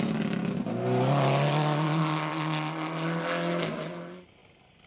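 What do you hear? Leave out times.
Rally cars driven flat out on a gravel special stage, their engines revving hard and rising and falling through the gears as they slide past, with tyres scrabbling on the loose surface.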